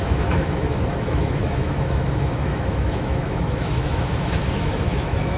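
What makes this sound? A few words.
metro train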